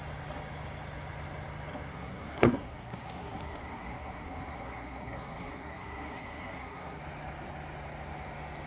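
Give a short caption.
Original Prusa XL 3D printer running a print, a quiet steady hum from its motors and fans as the printhead moves.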